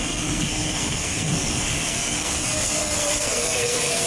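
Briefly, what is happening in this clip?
A car driving slowly through rainwater flooding the street, its tyres swishing through the water.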